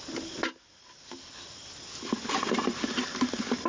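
Light ticks and rustles of an egg being put into a cardboard Pringles can, with a steady high chirring of insects behind. A sharp click comes just over half a second in, and then the sound cuts out for a moment.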